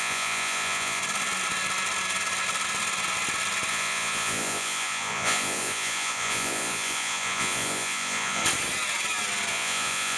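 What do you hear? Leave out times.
Yamaha 250 RD05 replica Grand Prix racer's two-stroke engine idling on its stand.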